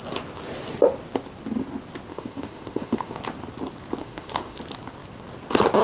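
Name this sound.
plastic wrap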